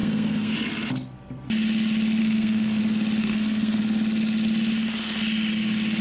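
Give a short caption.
Die grinder with a wire wheel running at a steady pitch as it strips underbody coating and rust from a car's rocker panel.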